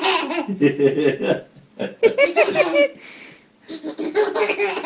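A baby laughing in repeated bursts of giggles and belly laughs, with short pauses for breath, while a cat licks its toes.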